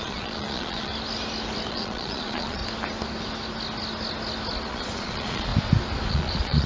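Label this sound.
insects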